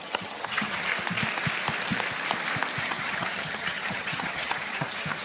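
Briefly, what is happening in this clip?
Audience applauding.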